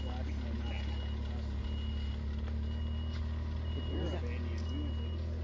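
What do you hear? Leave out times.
Steady low hum of an idling engine.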